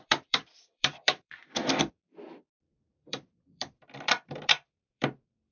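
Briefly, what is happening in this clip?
Small magnetic balls clicking and snapping together as panels of them are pressed and joined, in sharp irregular clicks, often in quick clusters, with a faint rustle of the balls being handled in places.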